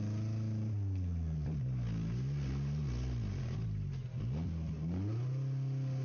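Off-road trial vehicle's engine revving up and down as the throttle is worked. The revs drop about a second in, dip lowest around four seconds in, then climb back high near the end.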